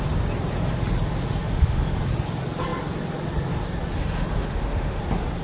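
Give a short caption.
Outdoor ambience: a bird's high chirps over a steady low rumble.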